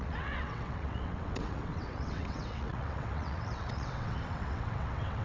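Two sharp pops about four seconds apart: pitched baseballs smacking into the catcher's mitt. They sit over a steady outdoor background.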